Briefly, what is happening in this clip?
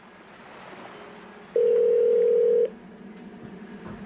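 Telephone line tones.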